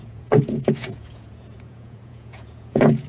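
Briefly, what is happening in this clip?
Pine and plywood blocks handled on a workbench: a handful of sharp wooden knocks as pieces are set down and knocked together, with rubbing and sliding of wood in between.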